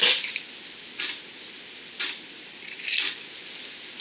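Four short, crisp rustles about a second apart, the loudest just after the start, as hands handle a strip of black self-fusing repair tape and pick up a pair of scissors near the end.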